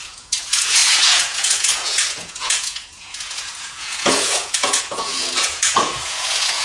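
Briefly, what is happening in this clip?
Steel finishing trowel scraping joint compound onto drywall in repeated irregular strokes.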